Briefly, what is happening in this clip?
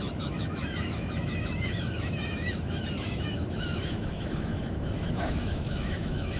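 A flock of birds calling continuously, many short wavering calls overlapping, over a steady low rumble.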